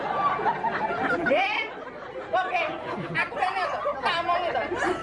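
Several people talking at once, a babble of overlapping voices from performers and crowd, with a brief lull about a second in.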